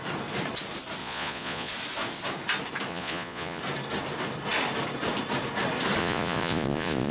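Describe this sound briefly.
Inside a steam locomotive's cab.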